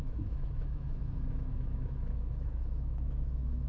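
Van cabin noise on the move: a steady low engine and road rumble with a faint hum.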